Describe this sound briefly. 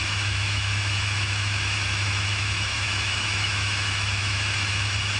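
Air Tractor crop-dusting plane's engine and propeller running at take-off power as it climbs out, a steady loud drone with a rushing haze of noise heard from under the wing.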